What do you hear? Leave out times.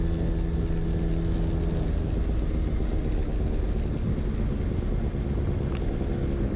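Vespa PX 150's single-cylinder two-stroke engine running through a DRC Victory racing exhaust while riding, with heavy wind rumble on the microphone.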